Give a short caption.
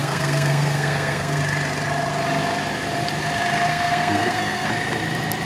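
Steady engine drone, as of a motor idling.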